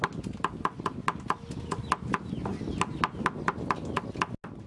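Steel cleaver chopping rapidly on a thick round wooden chopping block, mincing garlic and shallot: quick, evenly spaced knocks, about five a second.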